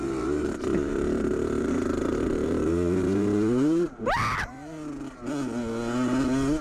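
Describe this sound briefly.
Kawasaki KX100 two-stroke single-cylinder dirt bike engine running under way, its pitch climbing slowly and wavering with the throttle.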